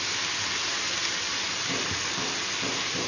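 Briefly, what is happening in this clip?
Pan of onions and chopped greens frying in smen, sizzling steadily as the greens begin to wilt.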